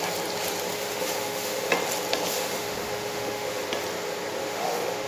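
Par-cooked rice frying gently in hot ghee in a kadhai on a low flame, a steady sizzle, while a wooden spatula stirs it, with a few short taps of the spatula against the pan.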